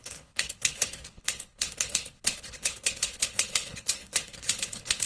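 Manual typewriter being typed on at a steady pace, its type bars striking the paper in a quick irregular run of sharp clacks, several a second, with a couple of brief pauses.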